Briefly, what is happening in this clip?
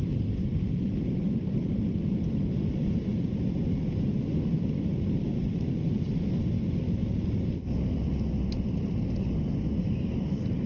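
Inside the cabin of a Boeing 737 MAX during takeoff.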